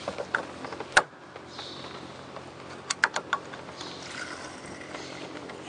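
Sharp clicks and light knocks of handling as a fuel sample is drawn from the gyroplane's fuel tank drain. The loudest click comes about a second in, and a quick run of clicks follows a couple of seconds later.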